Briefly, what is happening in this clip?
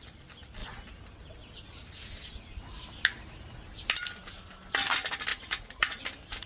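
Male pheasant pecking food from a metal bowl: quick clinking taps of the beak on the metal, each with a short ring.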